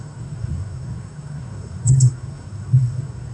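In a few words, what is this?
computer mouse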